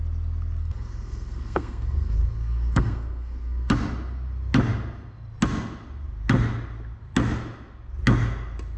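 Hammer blows driving a bearing into place on a loader wagon's pickup drive, about one strike a second, some nine sharp strikes starting about one and a half seconds in. A low steady hum lies underneath.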